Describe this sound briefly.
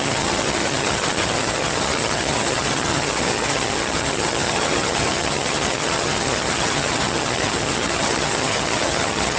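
Waterfall running: a steady, even rush of falling water that does not change.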